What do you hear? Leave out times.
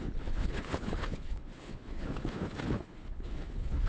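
Green sleeping bag's shell fabric rustling and crackling close to the microphone as it is handled and shaken out, in a dense, irregular run of crackles.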